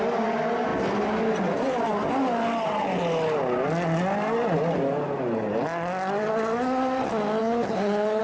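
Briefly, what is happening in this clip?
Ford Fiesta WRC rally car's turbocharged 1.6-litre four-cylinder engine revving up and down as the car slides sideways through a tight hairpin, with tyres squealing.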